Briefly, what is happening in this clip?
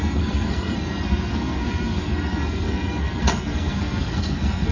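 Loaded rock cars of a Union Pacific limestone freight train rolling past: a steady, loud rumble of steel wheels on rail with some clickety-clack over the joints.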